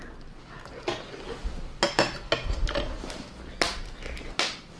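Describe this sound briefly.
Close-up eating sounds: chewing and slurping a grilled oyster.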